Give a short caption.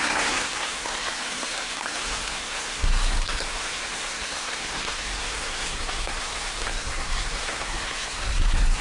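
Steady rain hiss. Over it come low thumps and brief rustles from paper cutouts being handled.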